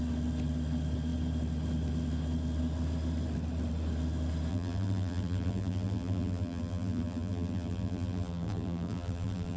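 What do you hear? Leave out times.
Motorcycle engine running steadily at low road speed, heard from on board the moving bike.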